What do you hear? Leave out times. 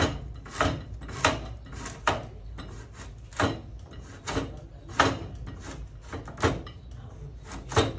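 Kitchen knife chopping vegetables on a plastic cutting board.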